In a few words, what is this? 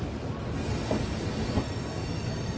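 train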